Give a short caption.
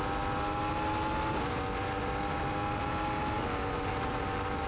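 Yamaha R1's inline-four engine running hard on track, heard from the bike, with rushing noise underneath.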